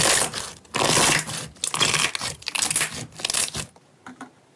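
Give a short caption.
Hands squeezing, pressing and poking slime.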